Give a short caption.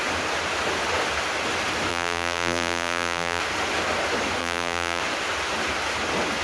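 Steady rain falling, an even hiss that keeps up without let-up.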